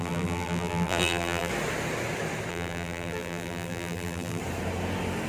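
Steady road traffic noise with a motor vehicle's engine running, and a brief click about half a second in.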